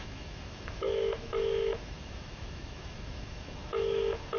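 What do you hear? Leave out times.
British-style telephone ringback tone.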